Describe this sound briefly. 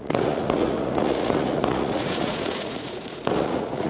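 Rampaging Warlord 42-shot firework barrage cake firing.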